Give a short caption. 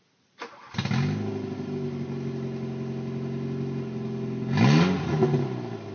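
A few light clicks and a car door shutting.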